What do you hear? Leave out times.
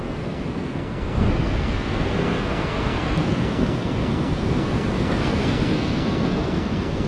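Ocean surf breaking on the shore, with wind buffeting the microphone.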